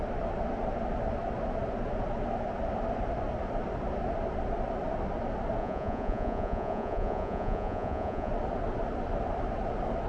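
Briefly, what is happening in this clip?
Guangzhou Metro Line 18 train running through its underground tunnel: a steady, even rushing noise with a faint steady hum.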